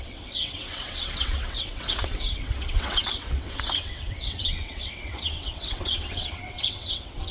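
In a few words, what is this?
birds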